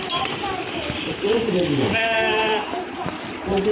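A farm animal bleating once about two seconds in, a short quavering call lasting under a second. There is also a sharp snap near the start, over faint background voices.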